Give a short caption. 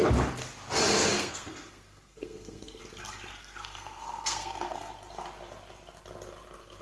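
Coffee being served from a thermos jug.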